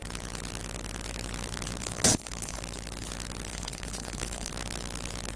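Steady low hum and hiss, with a single sharp knock about one and a half seconds in.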